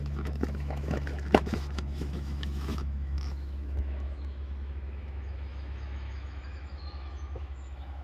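A steady low hum, with scattered light clicks and knocks in the first few seconds, the sharpest about one and a half seconds in.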